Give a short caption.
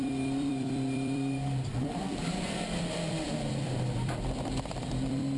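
Ford Fiesta race car's four-cylinder engine heard from inside the stripped, caged cabin under hard acceleration. Its note climbs steadily through each gear and drops sharply at the shifts and lifts, several times over.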